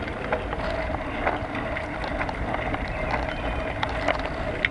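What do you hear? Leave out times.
Bicycle rolling over a rough path and concrete paving slabs, picked up by a handlebar-mounted action camera: steady tyre and wind noise with frequent small rattles and knocks from bumps.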